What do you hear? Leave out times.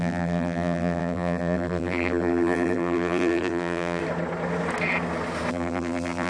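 Pickup truck engine running and revving through a mud hole, heard from inside the cab, its pitch rising and falling.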